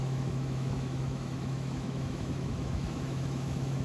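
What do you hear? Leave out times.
Pontoon boat's outboard motor running steadily at speed, a constant low hum, over the steady rush of churning wake water and wind.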